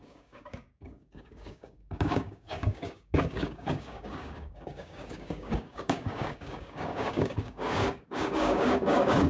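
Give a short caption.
Cardboard box being opened by hand: cardboard flaps and panels rubbing and scraping against each other in a run of irregular scrapes and knocks.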